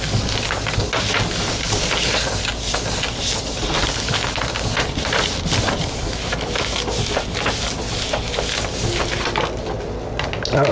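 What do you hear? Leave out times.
Hands rubbing and pressing a sheet of paper down onto a gel printing plate to transfer a print: soft paper rustling with many scattered light clicks and taps.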